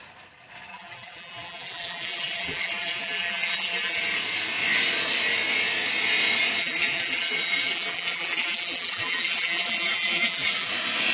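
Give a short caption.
Motor-driven grinding wheel sharpening the teeth of a steel sawmill bandsaw blade: a steady, loud, high hiss of stone on steel.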